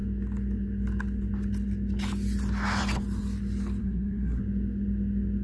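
A picture book's page being turned: a brief rustle of paper about two seconds in, with a few faint touches of fingers on paper, over a steady low hum.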